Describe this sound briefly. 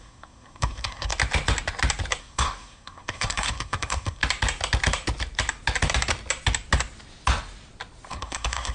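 Fast typing on a computer keyboard: rapid runs of keystrokes broken by short pauses, with a few louder single key strikes standing out.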